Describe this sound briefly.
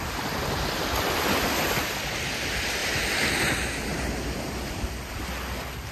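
Sea waves breaking and washing up a sandy beach, each surge of surf swelling and fading.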